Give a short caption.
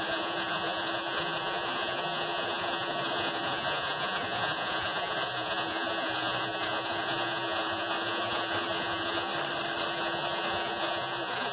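Small electric blender (mini chopper) running steadily as it purees fried green chillies, shallots and garlic into a fine paste.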